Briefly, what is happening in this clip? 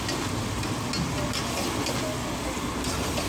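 Karahi cooking in steel woks over high gas burners: a steady rush of flame and sizzling.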